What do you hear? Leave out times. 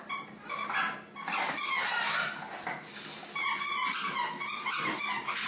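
Bulldog puppy chewing and shaking a plush squeaky toy.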